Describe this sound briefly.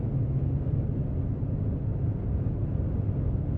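Steady road noise inside a car's cabin at highway speed: an even, constant low rumble of the tyres and engine.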